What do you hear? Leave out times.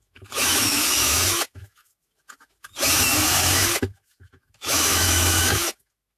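Power drill running in four short bursts.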